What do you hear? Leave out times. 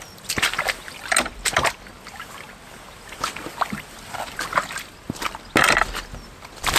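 A hiker's footsteps squelching through wet grass and mud.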